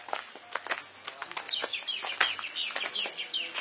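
A run of short, high bird calls, each falling in pitch, repeated several times a second through the second half, over scattered footsteps on dirt and gravel.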